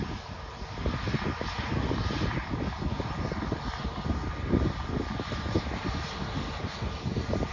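Airbus A320neo's CFM LEAP-1A turbofans running as the airliner rolls along the runway after landing: a steady jet hiss with a faint whine, over an uneven low rumble.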